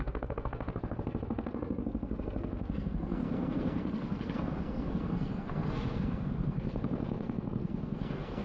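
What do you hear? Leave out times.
RAF Boeing CH-47 Chinook's tandem rotors beating in a rapid, even chop as it flies low overhead.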